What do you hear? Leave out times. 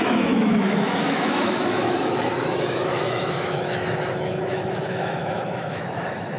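Electric ducted fan of a large RC jet (JETFAN-120 PRO) making a fast pass.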